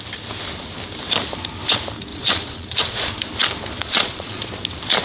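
Victorinox FireAnt mini ferro rod scraped hard against the back of a Victorinox pocket knife's saw blade, trying to strike sparks onto tinder. About seven sharp, short scrapes, roughly two a second, starting about a second in.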